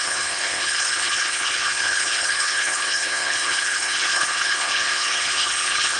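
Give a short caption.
Cordless angle grinder with an abrasive cut-off disc cutting into 4–5 mm steel plate, running steadily under heavy load. The battery pack keeps up and the grinder does not cut out.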